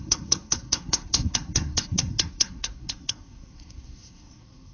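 A hammer tapping quickly and evenly on a punch, about five sharp metallic taps a second, turning the notched adjusting nut on a 1963 Chevy C20's rear hub back because it was set too tight. The tapping stops a little past three seconds in.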